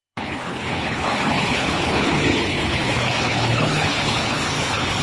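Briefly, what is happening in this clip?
City street traffic: cars passing on the road, a steady rumble of engines and tyres.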